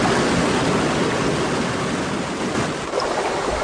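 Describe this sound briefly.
Mountain stream rushing over rocks.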